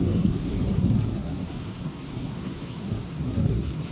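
Steady rain falling, with a low rolling rumble of thunder that is loudest in the first second and a half, eases, then swells again near the end.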